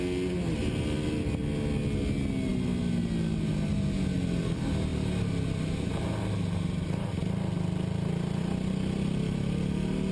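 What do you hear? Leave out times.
KTM RC200's single-cylinder four-stroke engine running as the bike rides. It holds steady revs.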